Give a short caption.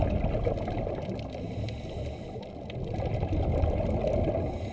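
Scuba breathing heard underwater: a steady gurgling rush of exhaled regulator bubbles.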